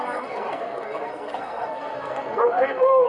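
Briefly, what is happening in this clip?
Joust spectators cheering and shouting, many voices overlapping.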